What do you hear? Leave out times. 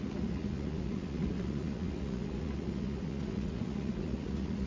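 Steady low rumble and hum of a Boeing 737-900 airliner's cabin, with the aircraft's systems running before takeoff.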